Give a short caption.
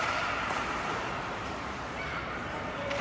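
Ice hockey rink game sound.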